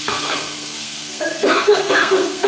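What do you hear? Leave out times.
Hot oil sizzling in an aluminium kadai.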